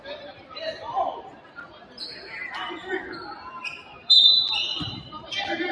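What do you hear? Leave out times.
A basketball bouncing on a hardwood gym floor during live play, mixed with the voices of players and spectators in the large hall.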